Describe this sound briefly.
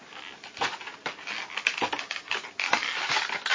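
Plastic blister packaging for a set of AAA rechargeable batteries being handled and opened.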